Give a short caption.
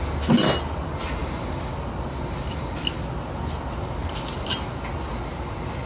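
Hand-and-knife handling sounds while breasting a Canada goose, feathers and skin being pulled and worked with a knife.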